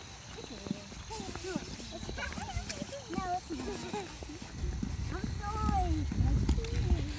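Young children's voices chattering and calling out in short, high-pitched bursts, with footsteps on a paved sidewalk. A low rumble builds from about four seconds in.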